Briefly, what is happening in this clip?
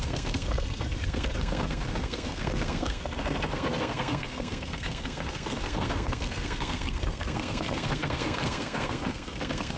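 Wind buffeting the microphone of a mountain biker's camera while riding, with tyre noise and scattered knocks from the trail.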